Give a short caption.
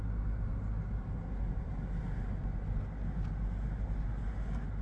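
Car driving along a road: a steady engine hum under a continuous rumble of road and tyre noise.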